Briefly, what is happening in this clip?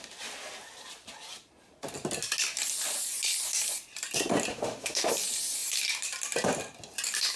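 Paper and a hand tool rubbed and scraped over the wet surface of a spray-paint painting.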